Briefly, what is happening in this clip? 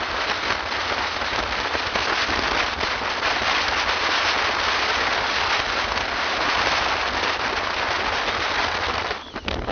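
Wind buffeting and crackling on a phone microphone on a moving motorcycle or scooter, a steady rushing noise with road and riding noise underneath.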